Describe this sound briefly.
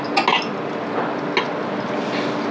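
Long metal feeding tweezers clicking against a glass tank as insects are dropped in: about a dozen short, sharp clicks at uneven intervals over a faint steady hum.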